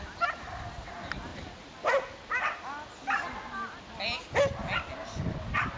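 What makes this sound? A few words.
dog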